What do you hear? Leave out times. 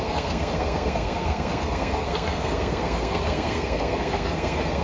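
An electric-locomotive-hauled express train approaches and passes at speed.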